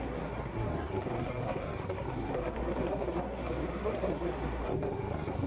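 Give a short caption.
Motorcycle engine running steadily while riding, with wind noise on the camera microphone; the engine pitch drifts gently up and down with the throttle.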